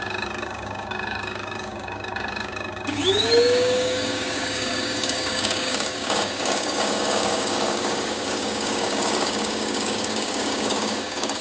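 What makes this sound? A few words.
power tool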